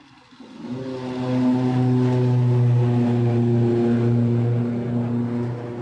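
Racing hatchback's engine passing on the circuit: a loud, steady engine note comes in about half a second in and holds at an almost unchanging pitch, dipping slightly near the end.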